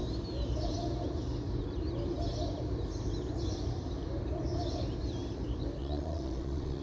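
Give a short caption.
Small birds chirping.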